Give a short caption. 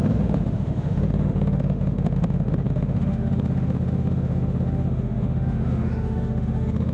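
Triumph Scrambler 1200 XC's parallel-twin engine running under way, heard from the rider's seat.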